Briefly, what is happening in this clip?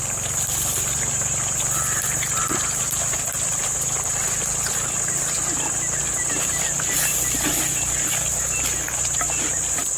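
Wood fire crackling under a clay pot of simmering chicken curry, with a steady high insect drone and a few bird chirps.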